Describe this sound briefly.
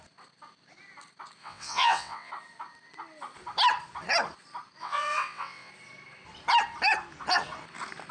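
A puppy yelping and whining in short high-pitched calls, over and over in little clusters, as it jumps up begging for attention.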